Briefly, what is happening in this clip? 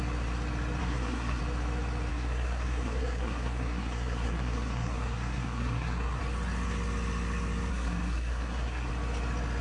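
Zetor tractor's diesel engine heard from inside the cab, running steadily under load while pulling a reversible plough, with a slight shift in its note now and then.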